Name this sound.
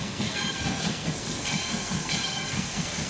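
steam locomotive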